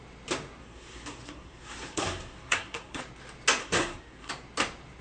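Rummaging through a workshop work box: a run of about eight irregular knocks and clicks as objects are shifted and set down, the loudest in the middle.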